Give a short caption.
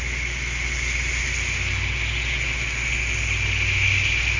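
Frozen carbonated mineral water fizzing in an opened glass bottle as carbon dioxide escapes from the thawing ice.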